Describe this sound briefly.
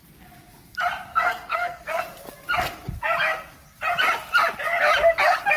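Beagles baying on a rabbit's trail: repeated short yelping calls.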